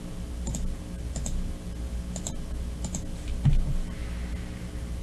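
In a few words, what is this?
computer mouse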